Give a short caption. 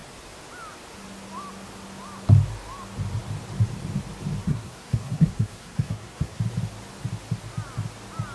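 A run of irregular low thumps and knocks.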